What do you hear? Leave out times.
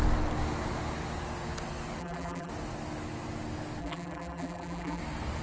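1983 General Electric Executive Weathertron heat pump's outdoor unit running in cooling mode: a steady hum of the condenser fan and compressor, a little bit noisy, with most of the noise seeming to come from the fan motor rather than the compressor.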